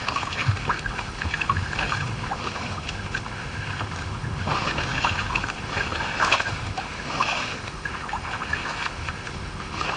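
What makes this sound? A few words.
water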